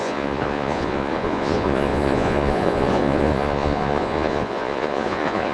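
Narrow-gauge 3 ft 6 in heritage passenger train rolling along the track, heard from an open carriage window: a steady rumble of wheels and carriages, with a few faint clicks from the rails.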